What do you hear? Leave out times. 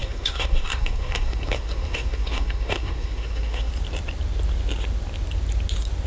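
A person chewing and biting into crunchy fresh salad and oven-roasted chicken, with sharp crunches scattered through.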